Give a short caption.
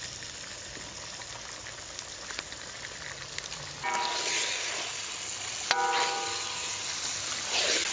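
Raw stingray pieces sizzling as they land in hot red masala in a large iron kadai.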